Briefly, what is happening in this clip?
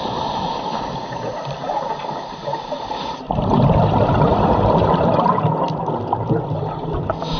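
Scuba diver breathing underwater through a regulator: long bubbling exhales alternate with thinner hissing inhales, about two full breaths.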